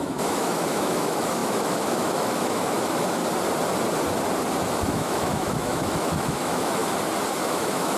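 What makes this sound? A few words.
rushing water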